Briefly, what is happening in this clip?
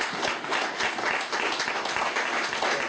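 Applause: a group of people clapping their hands, many quick, irregular claps overlapping.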